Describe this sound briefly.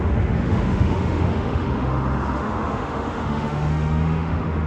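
Road traffic.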